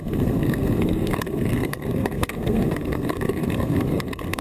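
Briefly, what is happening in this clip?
Iceboat runners sliding fast over clear lake ice, heard from on board: a loud, continuous rumble with constant fine chatter.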